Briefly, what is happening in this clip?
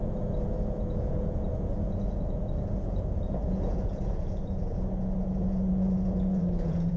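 Interior of a Scania L94IB bus under way: its 9-litre six-cylinder Scania DC902 diesel running steadily with road rumble from the tyres.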